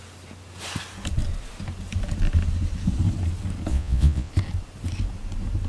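A short rustle about half a second in, then a run of soft, irregular low thumps and patter: a cat's paws padding on foam floor mats close to the microphone.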